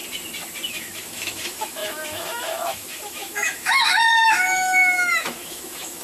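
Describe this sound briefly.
Silkie chickens.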